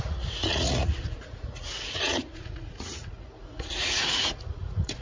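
Hand trowel scraping across the surface of wet, freshly poured concrete, smoothing it in three separate strokes, with a few light clicks near the end.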